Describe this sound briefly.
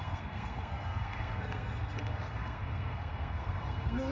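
Open-air ambience at a sports field.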